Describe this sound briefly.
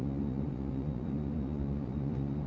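Steady low rumble of an Airbus A321neo's Pratt & Whitney geared turbofan engines at low taxi power, heard from inside the cabin.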